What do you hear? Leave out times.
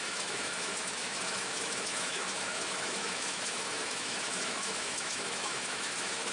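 Steady rain falling: an even hiss dotted with many small drop ticks, unchanging throughout.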